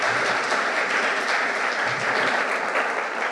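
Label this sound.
applause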